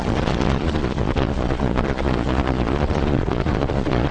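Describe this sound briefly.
Steady wind rushing over the microphone of a fishing boat running at speed across open sea, with the boat's engine and water noise blended beneath it.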